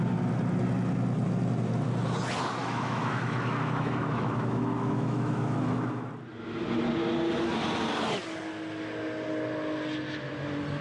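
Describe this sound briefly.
High-performance track cars passing at speed one after another, their engines revving hard, with the pitch sweeping up and down through gear changes and fly-bys; the sound eases off briefly a few times between cars.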